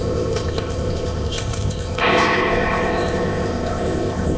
Big Ben Chiming 30 Times - Westminster, London, UK - Big Ben Chiming 30 Times
This rare occurrence happened on the first day of the 2012 London Olympics at 12 minutes past eight in the morning, exactly 12 hours before a Red Arrows fly by at the Olympic Park at 20:12 hours. (The official ceremony started at 21:00).
27 July 2012